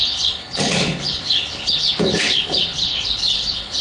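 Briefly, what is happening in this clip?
Birds chirping steadily throughout, broken by about four sharp clicks and knocks.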